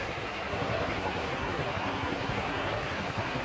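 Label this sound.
river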